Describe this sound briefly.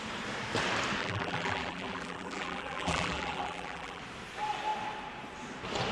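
Ice hockey play in an echoing indoor rink.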